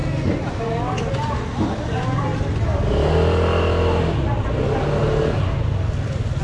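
Motorcycle engine running close by, louder and steady from about three to four and a half seconds in, then running on as it moves off.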